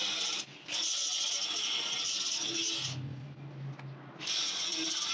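Handheld angle grinder grinding down weld beads on a steel grill door, a steady harsh hiss of the disc on the metal. The grinding breaks off briefly just under half a second in, then stops for over a second midway, leaving only a low hum, before the disc bites into the metal again.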